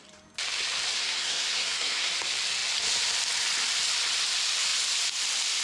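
Chunks of blanched yak rib sizzling loudly in a hot wok as they are stir-fried. The steady hiss starts abruptly less than half a second in.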